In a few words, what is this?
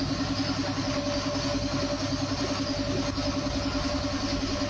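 machine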